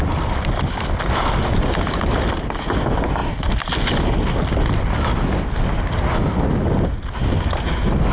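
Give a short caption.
Wind buffeting the microphone of a GoPro Hero 3 Black on a Bergamont BigAir 6.1 downhill mountain bike at speed, with the rumble of the tyres on a dirt singletrack and many short knocks and rattles from the bike over rough ground.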